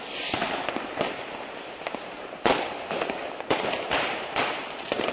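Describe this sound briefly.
New Year's Eve fireworks and firecrackers going off in a dense, unbroken series of bangs and crackles.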